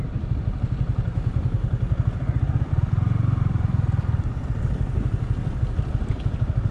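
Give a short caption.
Yamaha R15 V3's single-cylinder engine running steadily, a fast even low beat as the motorcycle is ridden over a rough, broken road.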